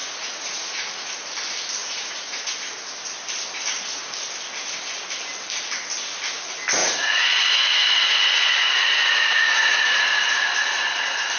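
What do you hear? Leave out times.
Steady rain on hard surfaces.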